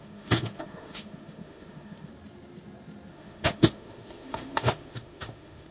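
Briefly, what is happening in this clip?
Small metal parts of an iron's soleplate clinking, knocking and scraping as they are handled and pried apart by hand on a workbench: irregular sharp clicks with quieter gaps between.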